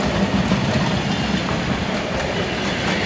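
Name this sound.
steam train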